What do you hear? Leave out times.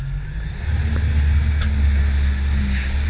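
Jet ski engine running under way, with water rushing past and wind buffeting the microphone.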